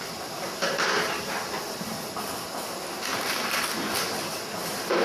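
Pastel and fingertips rubbing on paper: a few short scratchy strokes, the two strongest about a second in and near the end.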